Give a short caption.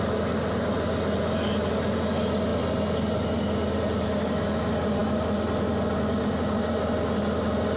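Diamond DA40's four-cylinder Lycoming IO-360 engine and propeller droning steadily on final approach, heard from inside the cockpit.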